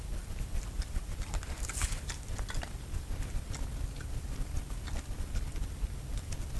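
Wild boar rooting in dry leaf litter: scattered crackles and rustles of leaves and twigs under its snout and feet, with one louder rustle about one and a half seconds in, over a steady low hum.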